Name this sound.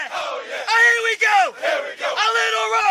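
crowd shouting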